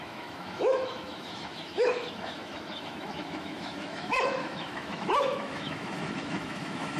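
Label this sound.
dog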